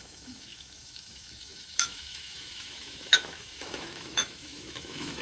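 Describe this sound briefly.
Food preparation with clay dishes.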